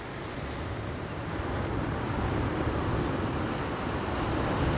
Traffic Sound, On the coast, Sound of the waves
Zoom H2n MS +XY